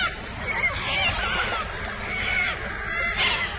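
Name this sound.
cockatoo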